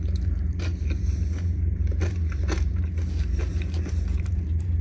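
A steady low hum runs under light scraping and clicking as a metal fork works apart baked Hasselback potatoes on a paper plate.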